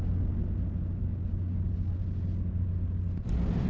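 A steady, low engine hum runs throughout, with a sharp click about three and a half seconds in.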